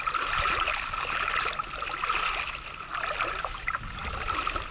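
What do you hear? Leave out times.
River water lapping and trickling at the bank.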